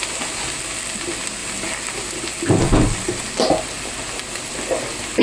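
Onion, tomato and spice-powder masala sizzling gently in a nonstick pan, a steady faint hiss. About three seconds in comes a low thump and a couple of sharp knocks, with another short knock near the end.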